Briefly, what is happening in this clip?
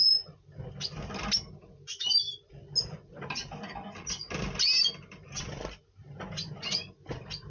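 Double pastel red siskin calling in breeding condition: many short, high chirps and twitters in irregular runs. Knocks and rustles of the bird hopping and fluttering in its breeding box come in between.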